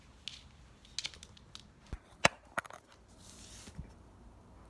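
Golden retriever puppy's paws and claws tapping and scuffing on a hard floor right at the camera: a handful of light, scattered clicks, the sharpest about halfway through.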